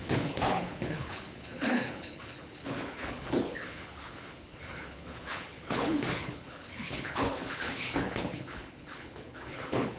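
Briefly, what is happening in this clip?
Boxing gloves landing in sparring: about ten sharp thuds at irregular intervals as punches hit gloves and headgear.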